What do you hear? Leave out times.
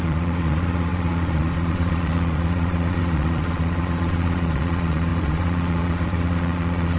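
Wood-Mizer LT15 bandsaw mill's engine, just started, idling steadily.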